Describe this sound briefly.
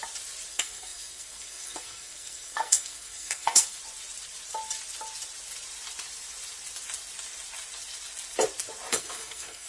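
Cooked rice being scraped out of a metal container into a pot of frying sausage, over a steady sizzle.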